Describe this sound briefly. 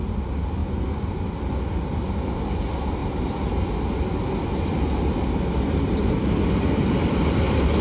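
A long freight train of open-top wagons running past, with a steady rumble and rattle of wheels on the rails.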